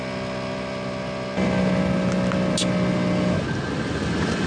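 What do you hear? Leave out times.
A Toyota 4Runner driving on a dirt trail. The engine hum comes and goes between stretches of even tyre and road noise with scattered small ticks.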